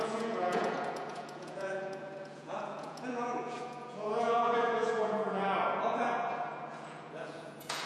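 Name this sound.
socket wrench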